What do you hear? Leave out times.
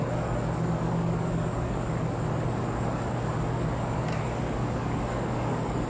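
Steady background hum and hiss with no change in level, a low drone underneath.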